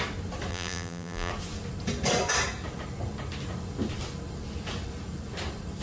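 Cookware being handled while the marinade goes into the pot: light clinks and two sharp knocks close together about two seconds in, over a steady low hum.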